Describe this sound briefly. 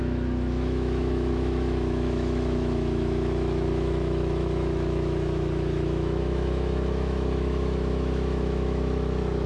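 Vehicle engine running steadily at an even speed.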